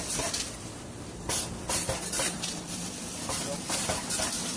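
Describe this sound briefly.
Automatic screw-counting pouch packing machine running: a steady low hum under repeated clicks and clatter, with short bursts of air hiss from its pneumatic sealing and cutting head.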